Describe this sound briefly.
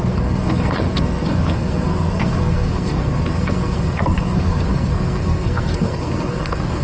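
Water lapping and trickling along the hull of a small wooden boat moving slowly, with scattered small ticks and knocks over a steady hiss.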